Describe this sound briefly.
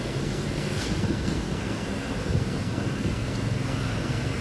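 Steady low mechanical rumble, like a running engine, with a few faint clicks over it.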